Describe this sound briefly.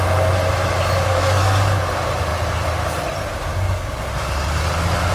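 Heavy diesel engine of a working machine under changing load, its note rising and falling in about five surges.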